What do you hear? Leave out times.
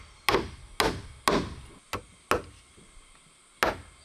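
Hammer driving nails into wooden slats.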